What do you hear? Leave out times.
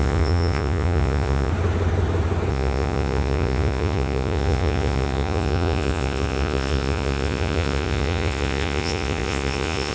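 Diesel trains moving on the tracks close by: a steady low diesel engine drone over the rumble of wheels on the rails, without a break.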